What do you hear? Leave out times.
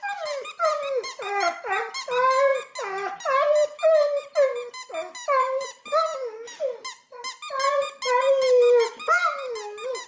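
Alaskan malamute crying: a near-continuous string of high, wavering whines that bend up and down in pitch.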